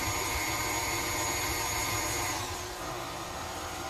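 KitchenAid stand mixer motor running under load as it mixes ground beef, breadcrumbs and egg for meatloaf: a steady motor hum with a high whine. The whine holds at one pitch, then drops lower a little under three seconds in, as the mixer's speed falls.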